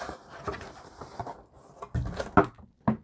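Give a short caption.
Cardboard shipping box being unpacked by hand: flaps pushed back and a boxed vinyl figure slid out, with cardboard scraping and rustling and several sharp knocks.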